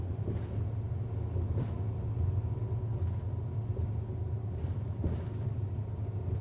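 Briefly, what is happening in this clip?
Cummins ISL9 inline-six diesel engine of a NABI 40-SFW transit bus running under way, heard from inside the bus.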